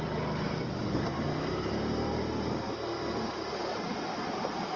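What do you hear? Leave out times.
Automatic ATV engine running as it is ridden along a rough dirt trail, its pitch rising and falling with the throttle over a steady rushing noise.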